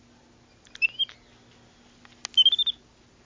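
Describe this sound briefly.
Capuchin monkey chirping: short high-pitched peeps in five little bursts, some rising in pitch.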